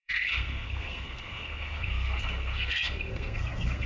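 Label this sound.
quail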